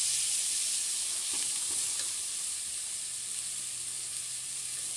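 Chopped onion, bell pepper, tomato and herbs sizzling as they sauté in a hot pan, a steady frying hiss with a few faint stirring ticks.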